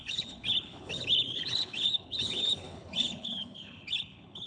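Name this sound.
budgie chick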